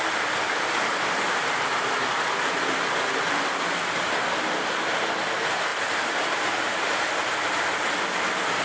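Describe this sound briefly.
Several model trains of different scales, O-scale Lionel sets among them, running at once on their track loops: a loud, steady rush of wheels rolling over rail joints and the hum of their motors, noisy enough to drown out talk.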